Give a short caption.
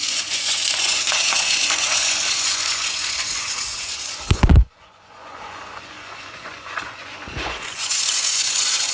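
Battery-powered toy train chassis whirring and rattling along plastic track, its small motor and gears running steadily.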